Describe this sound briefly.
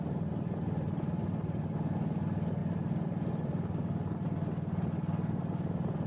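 Engine of a motorized outrigger boat (bangka) running steadily under way, a loud, even drone with no change in speed.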